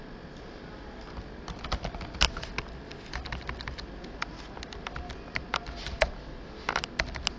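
Typing on a computer keyboard: irregular keystrokes, sparse for the first second and a half, then in short quick flurries.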